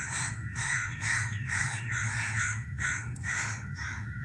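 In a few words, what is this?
bird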